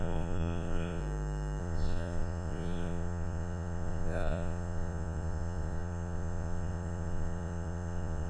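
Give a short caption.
Steady electrical mains hum with a buzzy stack of overtones.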